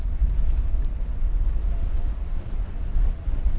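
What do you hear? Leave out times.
Wind buffeting a camera microphone on a moving bicycle: a steady, heavy low rumble with no letup.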